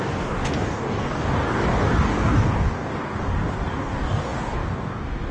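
Wind rushing over an action camera's microphone and mountain bike tyres rolling on asphalt, swelling about one and a half to two and a half seconds in, with a few faint clicks.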